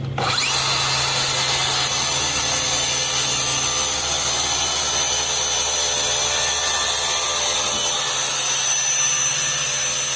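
Makita SP001G 40V cordless plunge saw running on its guide rail. About half a second in, the blade bites into the wooden panel and a steady cutting sound follows as the saw is pushed along the rail.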